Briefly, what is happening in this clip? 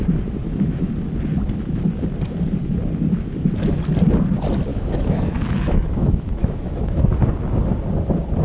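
Wind buffeting the microphone: a steady low rumble that swells and eases with the gusts, with a few brief crackles.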